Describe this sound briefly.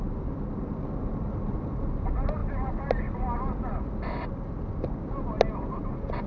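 Car interior while driving at road speed: a steady low rumble of tyres and engine, with sharp clicks and knocks scattered throughout.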